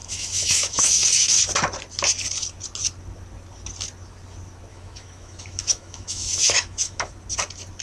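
Paper cue cards being handled and rustled in bursts, loudest about a second in and again near seven seconds, with a few sharp clicks. A steady faint high-pitched whine runs beneath.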